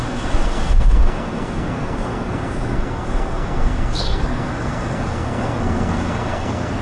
Laneway-1965 Main Street, VIVO Media Arts Centre
Dogs barking, birds, occasional traffic